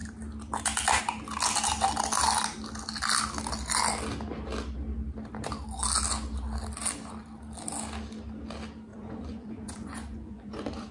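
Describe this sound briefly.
Close-miked chewing and crunching of crisp pani puri (golgappa) shells.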